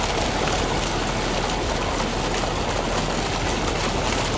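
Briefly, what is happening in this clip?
Water gushing from a large-diameter water-truck hose into a swimming pool, a steady rush and splash, with a steady low hum underneath.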